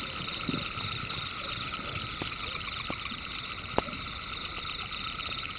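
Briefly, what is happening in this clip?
Frogs calling at night.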